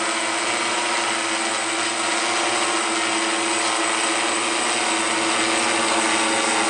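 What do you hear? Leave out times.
Electric motors and propellers of an enRoute Zion AC940 crop-spraying multicopter, a steady buzzing hum as it comes down to land, growing louder as it nears.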